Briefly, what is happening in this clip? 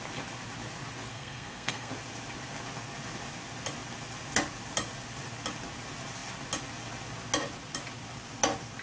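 Thin beef slices frying on a hot flat grill plate.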